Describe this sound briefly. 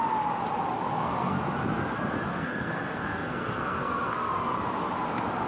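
Siren wailing.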